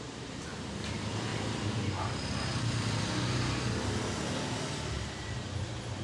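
A motor vehicle passing by: a low engine rumble that swells to its loudest about two and a half to three and a half seconds in, then fades.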